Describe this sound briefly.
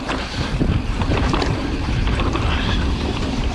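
Mountain bike descending a dry dirt trail at speed: wind buffeting the mounted camera's microphone over the rumble of knobbly tyres on dirt. Occasional short knocks and rattles come from the bike going over bumps.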